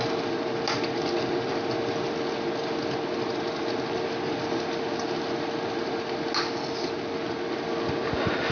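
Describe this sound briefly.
Pot of instant noodles and cabbage boiling.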